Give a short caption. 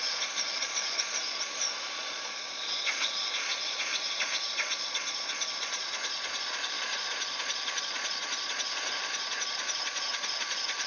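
Vacuum cleaner running, its suction drawing air through a Lego single-cylinder vacuum engine.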